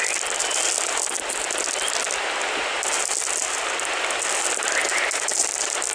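Auroral chorus: plasma waves in Earth's magnetosphere recorded by the THEMIS spacecraft and played back as audio, a dense crackling hiss with a few faint rising chirps through it.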